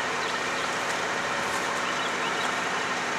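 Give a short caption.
Steady, distant drone of an approaching Union Pacific SD90MAC diesel locomotive leading its train.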